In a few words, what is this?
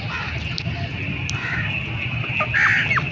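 parakeet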